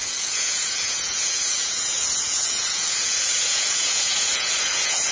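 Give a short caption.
Steam cleaner jet hissing steadily without a break, a high hiss of even loudness.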